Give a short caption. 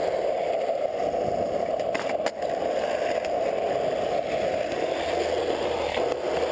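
Skateboard wheels rolling over rough asphalt, a steady loud roar.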